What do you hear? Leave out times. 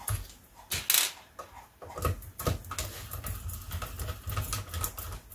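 Irregular small clicks and taps of a screwdriver turning out the small screws that hold the logic board in an Apple II floppy drive.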